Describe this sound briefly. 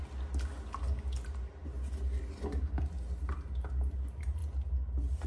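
Wooden spatula stirring mutton pieces through thin, watery curry in an aluminium pressure cooker: irregular sloshing and liquid splashes with scattered clicks of the spatula against the pot, over a steady low hum.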